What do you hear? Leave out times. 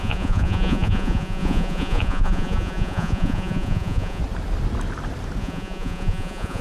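Kayak being paddled.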